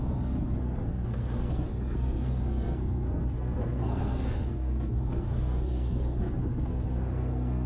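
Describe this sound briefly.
Outboard motor of an aluminium fishing boat running steadily at trolling pace, with water rushing and churning along the hull and wind on the microphone.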